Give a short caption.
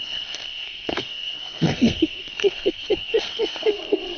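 A steady, even, high drone of night insects, with a few sharp cracks of snapping twigs or wood.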